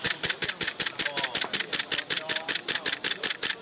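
Gas blowback airsoft pistol firing a fast, even string of shots, about nine a second, with the slide cycling on each shot. The gun is iced over from the cold gas and still keeps firing.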